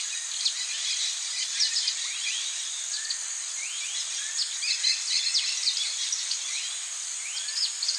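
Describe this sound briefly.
Wild birds chirping and calling, with many quick downward-sliding notes overlapping, over a steady high hiss.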